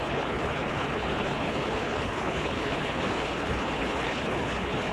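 The ferry Kuroshio Maru manoeuvring close by: a steady hum of its engines under a rush of churning water, mixed with wind.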